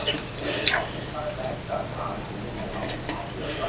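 Soft sipping of green tea from a metal spoon, with a few faint clicks of the spoon against a ceramic mug.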